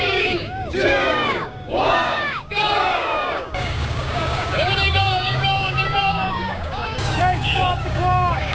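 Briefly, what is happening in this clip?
Crowd of spectators shouting and cheering over an off-road rig's engine running.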